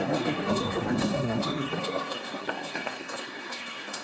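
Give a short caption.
Freight cars rolling through a grade crossing, wheels clicking over the rail joints, while the crossing's mechanical bells ring rapidly.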